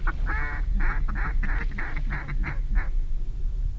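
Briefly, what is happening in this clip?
Duck calling: several bouts of rapid, chattering strings of quacks.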